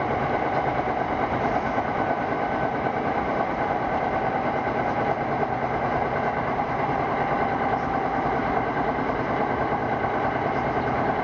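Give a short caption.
Kintetsu 1000-series electric train running between stations, heard from inside the car: a steady rumble of wheels on rail with a steady hum of tones over it.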